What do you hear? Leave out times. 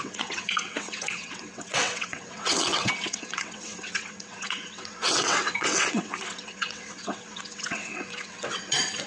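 A person eating fried rice noodles close to the microphone: wet chewing and mouth noises.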